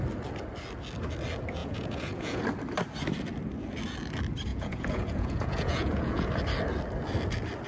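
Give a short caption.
Skateboard wheels rolling over rough concrete, with sharp clacks of the board hitting the ground.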